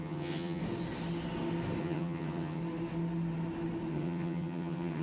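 Diesel-electric freight locomotives passing close by, their engines giving a steady drone.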